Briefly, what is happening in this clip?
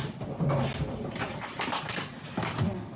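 A few scattered knocks and clatters of kitchen items being handled and set down on a counter.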